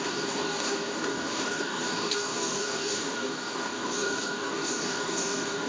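Steady background hum and hiss with a faint constant tone, and a few faint ticks.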